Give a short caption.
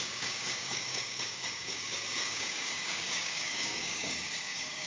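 Large vertical band saw running and ripping a timber plank lengthwise.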